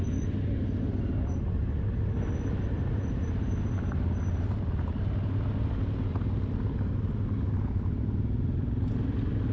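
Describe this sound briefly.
Suzuki V-Strom 650 XT's 645 cc V-twin engine running steadily at low road speed, heard from on the bike, with other motorcycles close by.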